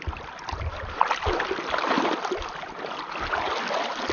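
Stream water moving and sloshing around an angler wading in waders, with irregular low thuds from handling or wind on the microphone.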